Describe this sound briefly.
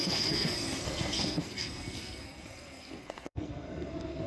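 Queensland Rail electric multiple-unit train passing close by, wheels clacking over the rail joints with a high hiss, fading away.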